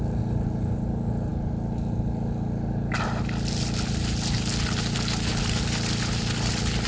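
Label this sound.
water spray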